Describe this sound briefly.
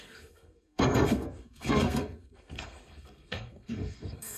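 Kitchen cupboard being opened and things knocked and shifted inside it.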